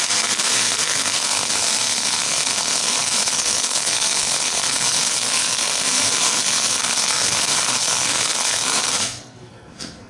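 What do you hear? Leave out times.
MIG welding arc from a Miller 251 wire-feed welder running a bead on eighth-inch plate.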